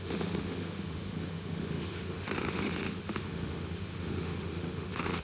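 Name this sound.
cat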